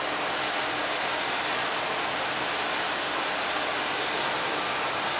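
A steady, even rushing noise that holds at one level without a break.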